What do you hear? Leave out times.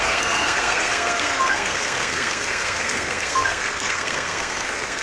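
Crowd applause with a few short whistles, fading slowly.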